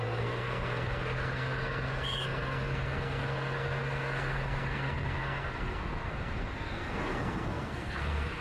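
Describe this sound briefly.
Steady loud engine drone and road noise of a moving vehicle in city traffic.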